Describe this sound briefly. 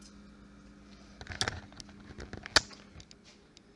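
A faint steady electrical hum.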